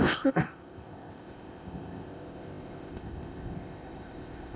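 A man coughs twice, loud and close to the microphone, in the first second. After that the motorcycle's engine and road noise run steadily while it cruises in traffic.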